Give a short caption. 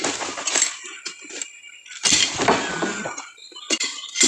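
Oil palm fruit bunches being tossed onto a truck's bed, landing in several sharp knocks and clatters at irregular intervals.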